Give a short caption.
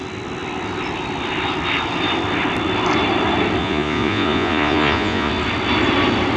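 Airbus A330-200's twin General Electric CF6-80E1 turbofans on final approach to land, a continuous jet rumble that grows steadily louder as the airliner comes nearer.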